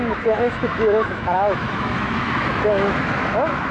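A car driving past on the road, its engine and tyre noise swelling in the middle and then easing off, under people's talking voices.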